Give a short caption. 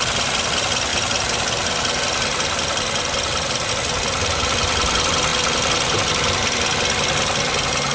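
Suzuki Ertiga's 1.4-litre petrol engine idling steadily, heard close up with the bonnet open.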